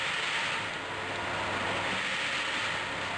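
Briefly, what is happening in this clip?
Rotary herb dryer with an automatic stirrer running.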